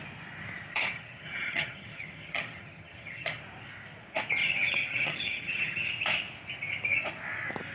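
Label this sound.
crow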